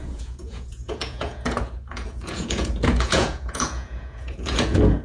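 A stiff door being worked open: clicks and rattles of its deadbolt and knob, then louder knocks and thuds from about three seconds in as the hard-to-open door is pulled and pushed.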